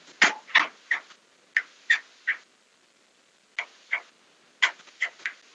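A series of faint, irregular clicks, about a dozen short ones spread unevenly, heard through a video-call audio feed.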